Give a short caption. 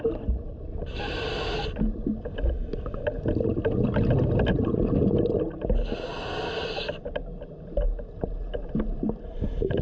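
Scuba diver breathing through a regulator underwater.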